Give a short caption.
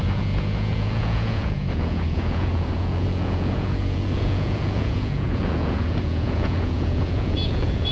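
TVS Apache RTR motorcycle's single-cylinder engine running on the move through hairpin bends, its pitch rising and falling with the throttle, with wind rushing over the microphone.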